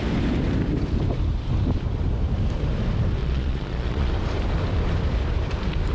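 Steady wind buffeting on the microphone of a camera moving at speed behind a dog team, a dense low rumble with no pauses.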